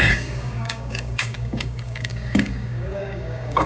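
Light scattered clicks and taps of the phone and small tools being handled on a silicone repair mat, after a short loud rustle at the very start.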